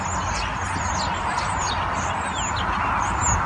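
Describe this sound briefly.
Many small birds chirping and twittering in quick, short calls over a steady low rumble.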